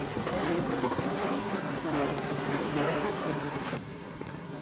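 E-2 Hawkeye's twin turboprop engines running at high power: a steady low propeller hum under a loud rush of prop wash and wind. About four seconds in, the hiss drops away abruptly.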